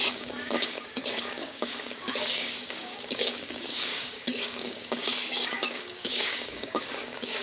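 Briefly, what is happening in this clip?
Potato pieces sizzling in hot oil in a wok, with a metal spatula stirring them and repeatedly scraping and clinking against the pan.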